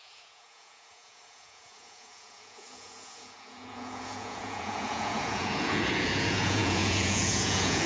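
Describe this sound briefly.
Northern diesel multiple unit passing close over a level crossing.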